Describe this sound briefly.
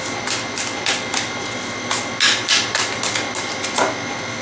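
A deck of tarot cards being shuffled by hand, the cards giving off irregular papery clicks and snaps, with about five louder snaps spread through.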